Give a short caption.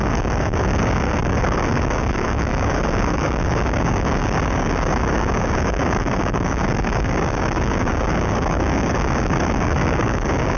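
Steady, loud wind rush on the microphone of a camera clamped to the outside of a moving car, mixed with road and tyre noise.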